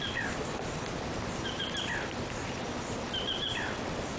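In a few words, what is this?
black rail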